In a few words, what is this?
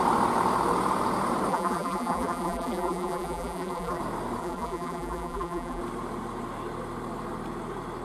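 diesel train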